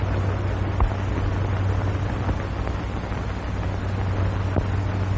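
Steady low hum and hiss of a 1940 film soundtrack, broken by two sharp clicks, one about a second in and one about four and a half seconds in.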